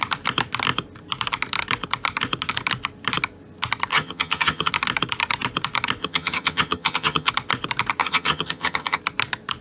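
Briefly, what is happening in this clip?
Fast, continuous typing on an Akko 5075S mechanical keyboard with stock, unlubed Akko POM Brown switches, a polycarbonate plate and lubed stabilizers: a rapid, even stream of key clacks with a few brief pauses.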